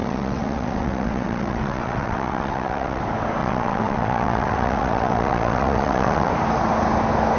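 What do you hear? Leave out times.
Boeing 747-8F's four GEnx turbofans at takeoff thrust, a steady jet roar through the takeoff roll and climb-out.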